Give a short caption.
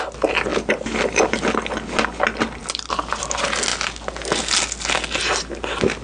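Close-miked eating of fresh strawberry crepes filled with whipped cream: a steady run of bites, chewing and wet mouth sounds.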